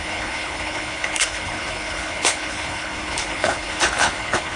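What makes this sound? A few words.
clicks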